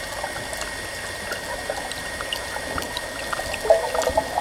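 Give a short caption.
Underwater ambience during a breath-hold dive.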